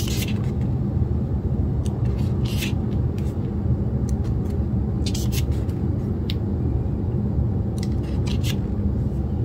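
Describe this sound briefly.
Pages of a small paper booklet being turned by hand.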